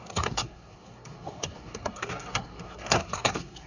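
Clear plastic cover over a pachislot machine's circuit board being unclipped and lifted off by hand: a string of sharp plastic clicks and knocks, loudest about three seconds in.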